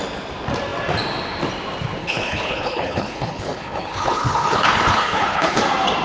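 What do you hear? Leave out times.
Futsal game on an indoor hard court: the ball knocks and bounces as it is kicked and passed, and shoes give many short high squeaks.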